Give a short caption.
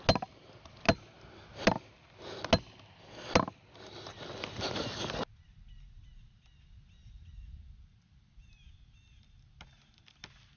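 Felling wedges being hammered into the back cut of a tree.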